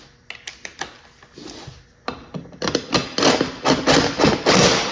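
Cordless driver run in short bursts to tighten a hose clamp on a rubber intake coupler. Its rapid clattering starts about two seconds in and peaks near the end, after a few light clicks of handling.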